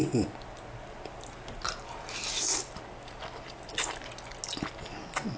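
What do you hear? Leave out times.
Close-up mouth sounds of a man eating extra-spicy instant noodles: slurping the strands in, wet chewing and lip smacks, with scattered small clicks.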